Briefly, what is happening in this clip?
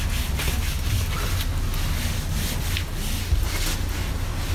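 Wash mitt scrubbing foam-covered car paint by hand: a run of quick rubbing strokes, over a steady low rumble.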